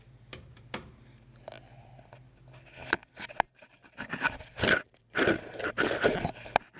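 DeWalt 20V Max cordless impact wrench hammering in short bursts on the centre bolt of a zero-turn mower's PTO clutch, working the clutch off the engine shaft, after a few clicks and scrapes of the tool being set on the bolt.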